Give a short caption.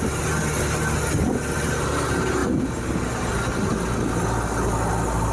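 Engine of an open-topped off-road tour jeep running steadily as it drives, heard from inside the vehicle along with wind and road noise.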